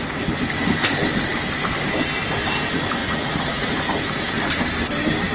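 Steady sizzling hiss of rice frying in oil in a large pot on the stove, with a couple of faint clicks.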